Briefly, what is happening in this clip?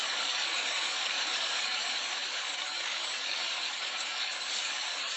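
Thick three-cup sauce bubbling and sizzling steadily around chicken wings in a stainless frying pan over high heat as it reduces.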